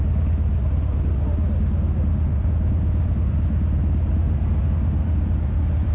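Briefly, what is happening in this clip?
Motorcycle engine running steadily at low revs.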